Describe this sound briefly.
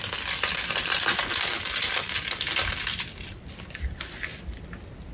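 Piping bag crinkling and rustling as it is squeezed to pipe coconut filling, faintly.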